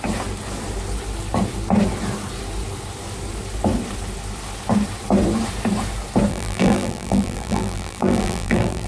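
Wooden spatula stirring thick egg roast masala in a non-stick frying pan, scraping and tapping against the pan, the strokes coming faster, about twice a second, in the second half. Underneath, the masala sizzles steadily as it fries.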